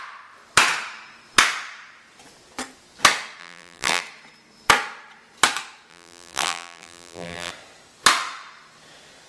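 A hammer striking a computer expansion card's circuit board about ten times, one sharp blow with a short ring roughly every second, to beat its bent pins flat.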